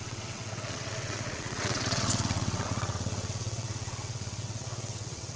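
A motor vehicle engine running with a steady low, pulsing hum. It swells to its loudest one and a half to two and a half seconds in, then eases off.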